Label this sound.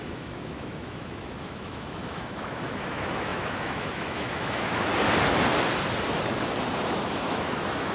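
wind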